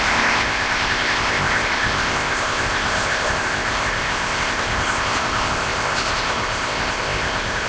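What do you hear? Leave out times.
Heavy diesel engines of a semi truck and farm tractors running together as a steady mechanical drone, with two brief dips in level.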